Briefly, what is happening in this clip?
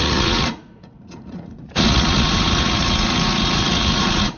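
Milwaukee M18 impact driver hammering in reverse on a lawnmower blade bolt, in three runs.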